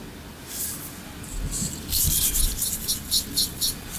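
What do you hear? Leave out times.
Metal ice cream scoop scraping through firm homemade vanilla ice cream: a couple of small clicks, a brief scrape.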